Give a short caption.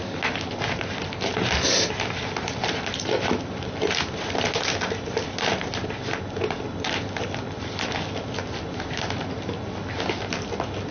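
Basset hound gnawing and crunching a hard chew treat, with irregular sharp cracks and clicks and the crinkle of the newspaper under it.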